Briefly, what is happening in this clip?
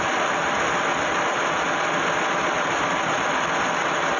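Proton Wira's four-cylinder petrol engine idling loudly and unevenly, misfiring on one cylinder so that it runs on only three.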